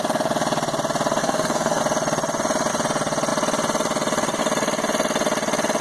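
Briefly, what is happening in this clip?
Small Honda four-stroke outboard motor running steadily at idle out of the water, its propeller in the air.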